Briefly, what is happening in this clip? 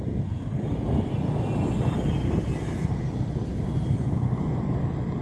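Steady low engine and road rumble from a vehicle travelling along a street.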